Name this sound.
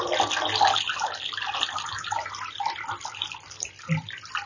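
shower spray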